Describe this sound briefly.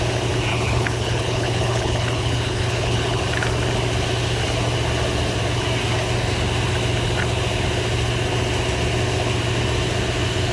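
Bumboat's diesel engine running steadily under way, a constant low drone, with water and wind rushing past the open-sided boat.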